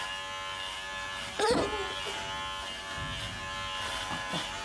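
Electric hair clippers running with a steady buzz as they cut a toddler's hair, with one brief loud sound about one and a half seconds in.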